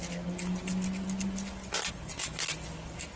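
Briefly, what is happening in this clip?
Prairie dogs nibbling puffed rice cakes.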